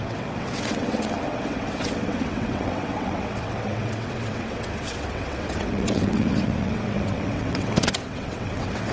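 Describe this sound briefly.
Steady low hum of a distant motor engine, running on throughout.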